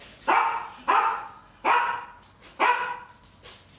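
Medium-sized mixed-breed dog barking four times, roughly a second apart.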